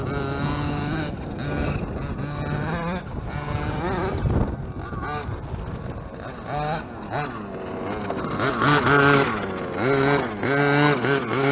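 Zenoah G320 32cc two-stroke engine of a 1/5-scale RC monster truck with a race-ported head, revving up and down again and again as the throttle is worked, loudest about eight and a half seconds in.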